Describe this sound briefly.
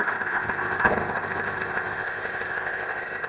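KTM 1190 Adventure's V-twin engine running at low speed.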